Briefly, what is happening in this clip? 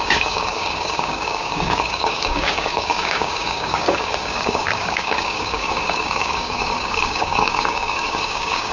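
Water simmering in a small stainless-steel pan over an alcohol stove: a steady bubbling hiss.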